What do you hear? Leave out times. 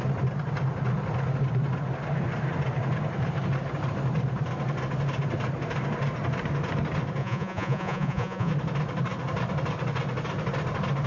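Miniature steam locomotive running, heard from right behind the engine as a steady loud rumble.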